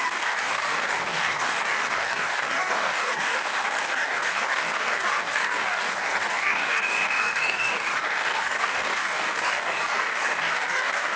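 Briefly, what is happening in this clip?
Audience applauding loudly and steadily, breaking out suddenly as the orchestra's last note dies away. Three short high tones rise briefly over the clapping.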